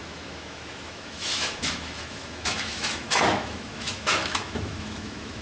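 A window being opened by its handle: a few sharp clicks and knocks from the handle and frame with brief scraping, the two loudest about three and four seconds in.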